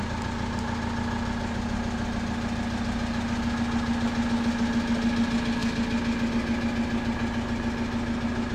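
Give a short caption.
Citroën Jumper 2.2 HDi four-cylinder diesel engine idling steadily.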